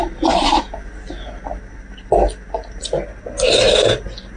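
Close-up eating sounds from a cup of Samyang Hot Chicken instant ramen: a metal fork working the last noodles in a paper cup, with a slurp, in a few short separate bursts.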